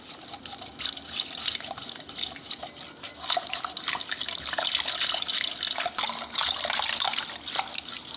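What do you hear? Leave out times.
Wire whisk scraping and beating egg yolks, sugar and flour in a saucepan.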